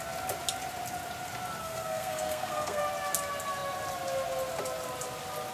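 Outdoor warning sirens sounding two steady tones together that slowly fall in pitch, over steady rain with scattered drips.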